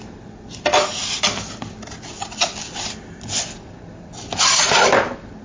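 Stiff Formica laminate panels being handled and folded shut on a tabletop: a run of short scrapes and clatters, with a longer rasping burst near the end.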